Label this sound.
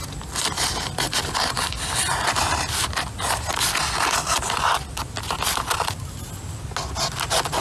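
aluminium foil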